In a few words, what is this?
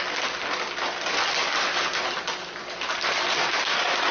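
plastic bag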